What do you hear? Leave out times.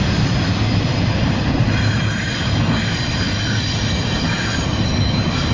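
Double-stack intermodal freight cars of a CSX train rolling past close by: a steady rumble of steel wheels on rail, with steady high-pitched tones above it.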